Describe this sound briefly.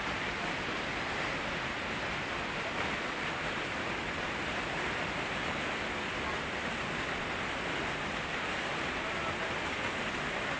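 Steady rush of the Beas River's white-water rapids.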